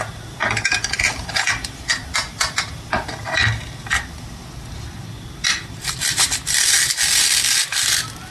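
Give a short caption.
Toy play-food being handled: hard plastic toy fruit halves and a wooden toy knife clicking, tapping and scraping against each other and a wooden cutting board in scattered light knocks.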